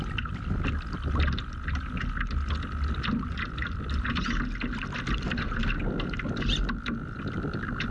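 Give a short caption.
Water rushing and splashing past the hull of a radio-controlled Laser model yacht sailing through choppy water, with irregular wave slaps and wind buffeting the deck-mounted camera's microphone. A thin steady whine runs underneath.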